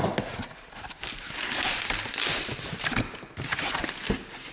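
A cardboard shipping box being unpacked by hand: a blade slitting the packing tape, then the flaps pulled open and the packing inside handled. Irregular clicks, knocks and scrapes of cardboard throughout.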